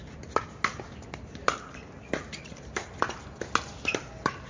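Pickleball paddles striking a plastic pickleball in a rally, a rapid, irregular run of sharp pops, about two to three a second.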